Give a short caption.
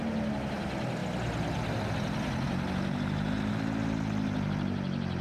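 Passenger hovercraft's engines and twin ducted propellers running loudly as it approaches and comes up onto the bank.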